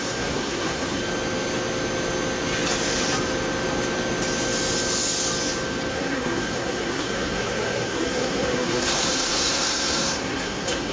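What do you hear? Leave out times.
Automatic shirt ironing machines running with a steady hum.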